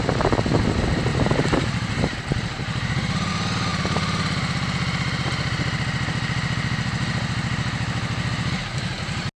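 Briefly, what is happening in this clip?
Ducati Multistrada motorcycle engine running steadily at low revs while riding off slowly, heard from the bike's own camera.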